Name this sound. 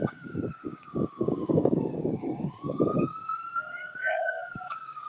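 siren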